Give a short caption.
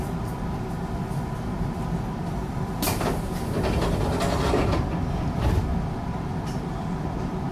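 Unrenovated JR 221 series electric train running, heard from inside the car: a steady hum from the motors and running gear, with the wheels clacking over rail joints now and then.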